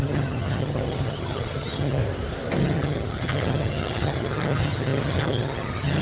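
Electric RC stock-class short-course trucks racing: the motors whine, rising and falling in pitch as they speed up and slow down. Several sharp knocks come in the second half.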